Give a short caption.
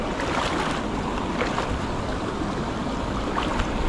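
River water rushing and splashing around the legs of a person wading through it: a steady hiss of moving water.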